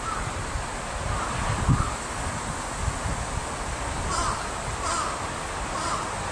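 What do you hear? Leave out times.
Short bird calls repeated several times, over a steady background hiss.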